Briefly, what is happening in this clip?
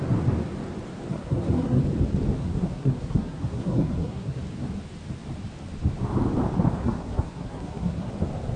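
Thunder rolling and rumbling over steady rain, swelling and fading in several waves.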